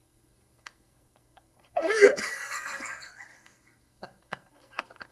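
A man laughing hysterically. It breaks out loud and wavering about two seconds in, fades, and goes on as short, breathy bursts of chuckling near the end.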